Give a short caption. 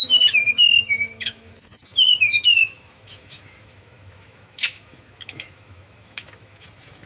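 Brown-chested jungle flycatcher singing: quick runs of high chirps and short slurred whistles, with brief pauses, and a few sharp clicks among them.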